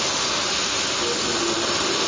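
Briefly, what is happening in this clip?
MIG welding arc running continuously along a steel I-beam seam, a steady hiss.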